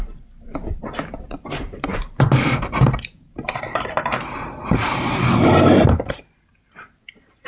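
Handling noise from the camera being picked up, moved and set down: irregular clicks and knocks with two stretches of rubbing and rustling against the microphone, dying away about six seconds in.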